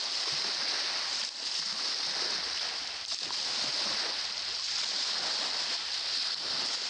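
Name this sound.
waves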